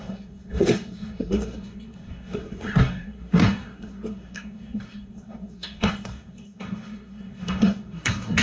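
Eating at a table: a metal spoon clinking and scraping against a ceramic bowl, with chewing and other mouth sounds. A few sharp clinks stand out about two and a half to three and a half seconds in, over a faint steady hum.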